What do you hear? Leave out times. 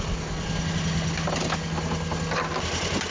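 Side-by-side UTV engine idling steadily. Over the hum come a few sharp clicks and knocks.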